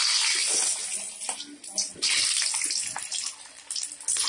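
Peeled water chestnuts dropped into hot mustard oil in a steel kadai, the oil sizzling and crackling as they begin to deep-fry. The sizzle starts suddenly and surges again about one and a half seconds in.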